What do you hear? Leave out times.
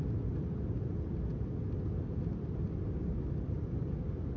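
Steady cabin noise inside an Airbus A321 in flight: a low rumble of airflow and engines.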